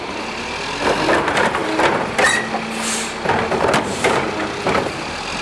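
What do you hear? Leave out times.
Mack LE front-loader garbage truck running at a stop.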